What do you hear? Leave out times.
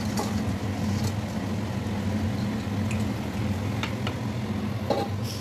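Metal spatula scraping and clinking against a metal kadai as fried chicken pakoras are stirred into chilli chicken sauce, many short knocks over a steady low hum.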